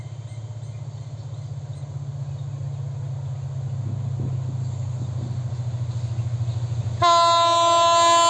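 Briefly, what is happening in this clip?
EMD GT38ACL diesel-electric locomotive approaching, its low engine throb growing slowly louder.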